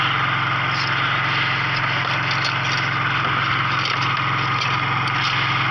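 Steady low hum of a motor running on the boat, with scattered light clicks and knocks as bowfishing arrows are handled against the boat's console.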